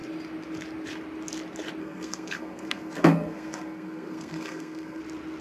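Crunchy slime packed with small styrofoam beads being squeezed and poked by hand: scattered small crackles and clicks as the beads rub and pop, with one louder squish a little past halfway.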